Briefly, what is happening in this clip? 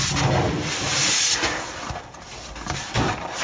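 A folded paper map being unfolded and flattened by hand.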